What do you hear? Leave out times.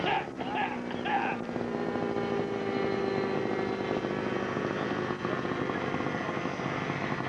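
Model airplane engine passing overhead with a falling pitch.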